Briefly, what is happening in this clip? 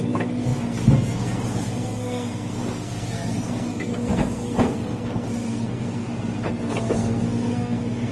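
Peterbilt log truck's diesel engine running steadily, driving the hydraulic knuckle-boom loader as it swings, with a handful of sharp knocks and clunks scattered through.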